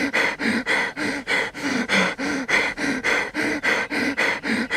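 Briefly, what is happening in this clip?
A man's rapid, heavy panting.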